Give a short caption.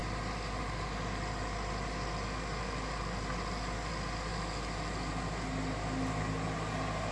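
Excavator's diesel engine running steadily under work, with a handful of short metallic clanks from the digging gear.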